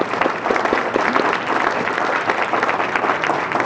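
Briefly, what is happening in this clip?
Audience applauding.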